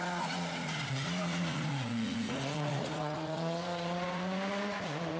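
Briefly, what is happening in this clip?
Peugeot 106 hill-climb race car engine revving hard under acceleration, its pitch climbing and dropping sharply again and again as it shifts up and down through the gears.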